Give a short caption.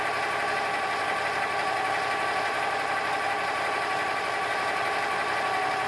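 Coiled tubing unit's hydraulic power pack running steadily at about 1500 rpm, a constant machinery hum with a steady whine from the pressurised hydraulic pump circuit.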